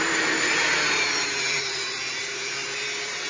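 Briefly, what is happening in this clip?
Corded angle grinder with a cutoff disc cutting into the boiler of a Wilesco model steam engine held in a vise. The motor tone sags and wavers as the disc bites.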